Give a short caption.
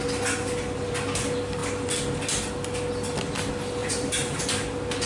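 Speed Queen front-load washer drum tumbling a wet load of towels during the wash: irregular swishes and soft knocks of the load over a steady hum.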